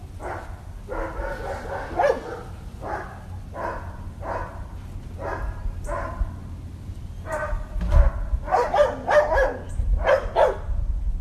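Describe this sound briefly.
A 12-week-old Labrador puppy barks and yips over and over, in irregular runs of short barks, a couple of dozen in all. Two dull thumps fall among them.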